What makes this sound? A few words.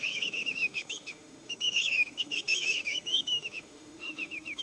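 snow goose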